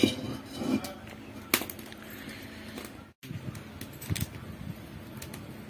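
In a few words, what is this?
food preparation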